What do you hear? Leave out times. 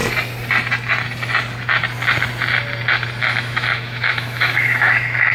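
Edison Standard D cylinder phonograph starting to play back a freshly recorded wax cylinder through a Model C reproducer and horn.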